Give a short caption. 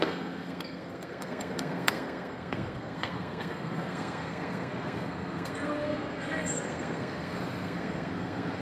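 Schindler glass passenger lift travelling down between car-park levels: a steady hum with a constant low tone under general background noise.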